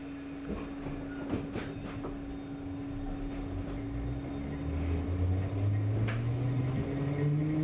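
London Underground D stock train pulling away from a standstill, heard from inside the carriage. A steady hum runs throughout, with a few clanks. From about three seconds in, the traction motors give a whine that rises in pitch as the train picks up speed.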